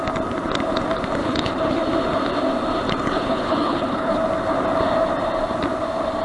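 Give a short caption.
Bicycle ride heard from a helmet-mounted action camera.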